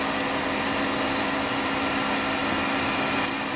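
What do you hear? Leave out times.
Heckler & Koch BA 40 vertical machining center's spindle running at full speed with no cut.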